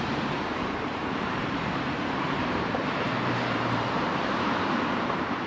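Steady outdoor road-traffic noise, swelling a little midway with a faint engine hum as a vehicle passes.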